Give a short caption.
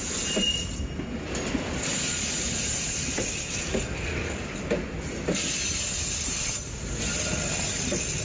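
Freight train of boxcars running on a curve, heard from on board: a steady rumble with frequent clicks of wheels over rail joints and stretches of high wheel squeal that come and go.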